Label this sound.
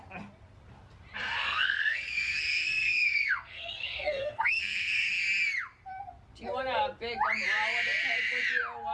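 child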